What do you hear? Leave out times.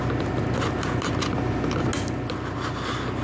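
Handling noise from a camera being positioned on its stand: a few sharp clicks and light scrapes.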